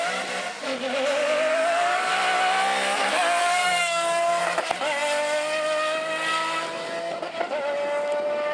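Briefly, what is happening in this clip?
Off-road rally car's engine running at high revs under full throttle.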